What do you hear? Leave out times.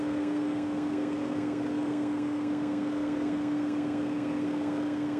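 A parked vehicle's steady mechanical hum: one constant droning tone over an even hiss, unchanged throughout.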